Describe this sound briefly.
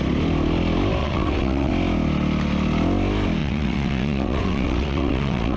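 Dirt bike engine heard close on board, revving up and down constantly with the throttle as the bike is ridden hard off-road.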